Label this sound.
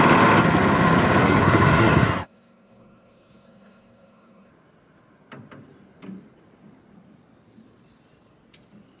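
boat engine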